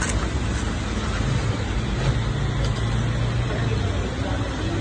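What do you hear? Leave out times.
Street traffic with a motor vehicle's engine running close by.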